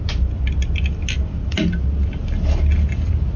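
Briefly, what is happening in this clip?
Small clicks and taps of a 1:64 diecast model car being handled and set down on a tabletop.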